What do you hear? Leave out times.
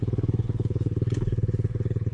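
Coolster 125cc single-cylinder four-stroke dirt bike engine, heard from the rider's position.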